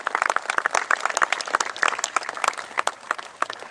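A small audience clapping, with individual claps easy to pick out. The clapping thins out to a few scattered claps near the end.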